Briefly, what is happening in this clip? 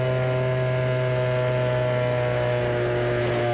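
Radio-controlled Extra 260 model plane's motor and propeller, heard from a camera mounted on the plane, running steadily at high power. Its pitch rises and falls slightly a few times as the throttle changes in flight.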